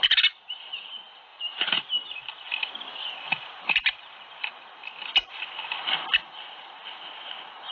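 Blue tit moving about inside a wooden nest box: sharp knocks and scrapes of its feet on the wood, a few seconds apart, as it comes in and settles on the nest, over a faint hiss.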